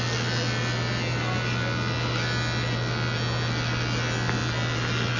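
Handheld electric pet clipper buzzing steadily as it trims the fur around a cat's rear end.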